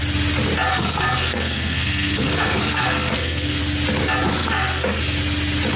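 Automatic vial filling and capping machine running: a steady motor hum under a dense, irregular rattle of small clicks from plastic caps and parts moving through the line. It starts suddenly just after the start.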